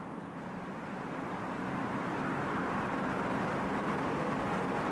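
Diesel locomotives approaching, still out of sight: a steady engine rumble with a faint high whistle, growing louder from about a second in. The convoy is led by a BR Class 40.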